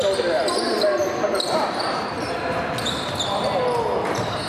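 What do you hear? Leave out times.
A basketball bouncing on a hardwood gym floor as it is dribbled, amid players' indistinct shouts and calls.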